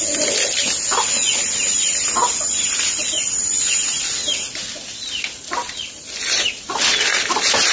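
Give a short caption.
Outdoor ambience in dense tropical vegetation.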